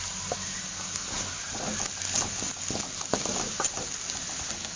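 Chopped onions sizzling in hot oil in a kadai while a steel spoon stirs them, with irregular clicks and scrapes of the spoon against the pan.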